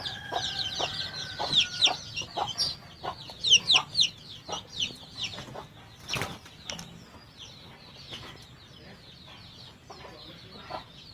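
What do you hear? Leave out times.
Chicks peeping continuously in short high chirps, with a hen clucking, and sharp taps of beaks pecking grain from a coconut-shell bowl.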